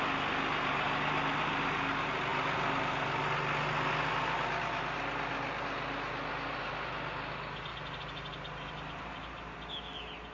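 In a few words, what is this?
engine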